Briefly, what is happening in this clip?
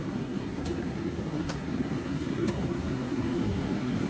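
Busy commercial kitchen: a steady low machine hum, with plates and utensils clinking now and then as a cook handles dishes on the line.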